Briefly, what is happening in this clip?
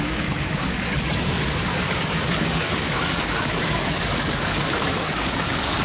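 Steady splashing of water from fountain jets and stone spouts pouring into a pond.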